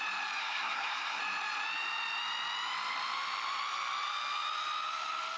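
Small cordless power driver spinning out the set screw that holds the sprocket mast on a kayak pedal drive: a steady motor whine that slowly rises in pitch as it runs.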